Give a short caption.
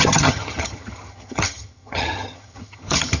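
Long-handled axe splitting firewood rounds on a stump chopping block.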